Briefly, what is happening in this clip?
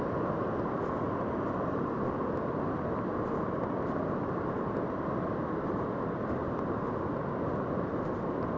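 Steady, unbroken roar of ocean surf washing onto a sandy beach.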